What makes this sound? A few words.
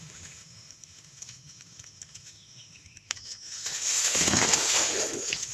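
rustling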